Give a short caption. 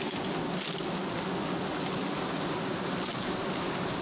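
A honeybee colony buzzing steadily, a low even hum from many bees stirred up by the hive being opened and smoked.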